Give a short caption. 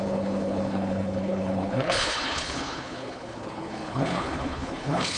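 Supercharged 5.0-litre V8 of a 2022 Jaguar F-Type R, idling high just after starting. The throttle is blipped in a few short revs.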